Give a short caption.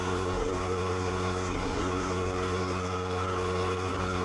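Tabletop semi-automatic liquid filling machine's electric pump running steadily with a constant hum, pumping water through its tube and nozzle into a one-litre plastic bottle during a timed fill.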